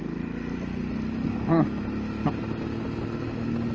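Suzuki V-Strom 650's V-twin engine running steadily on the move, heard from on the bike.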